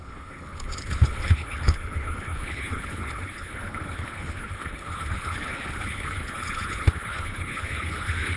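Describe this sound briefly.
Snowboard sliding through powder snow, a steady rushing hiss that grows louder as speed builds, with wind rumbling on the camera's microphone.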